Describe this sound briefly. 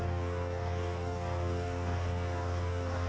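Paramotor engine and propeller running at steady power, a loud drone that holds one pitch.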